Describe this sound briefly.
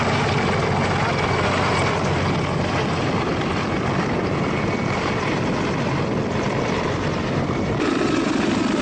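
Military helicopter rotors and turbine engines running loudly.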